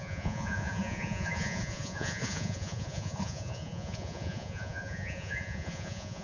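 A bird calling: short, high notes, some stepping upward, in two groups of quick calls a few seconds apart, over a steady low rumble and a faint high hiss.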